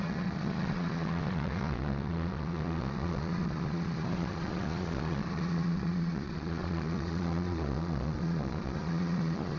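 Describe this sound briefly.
Snowmobile engine speeding up.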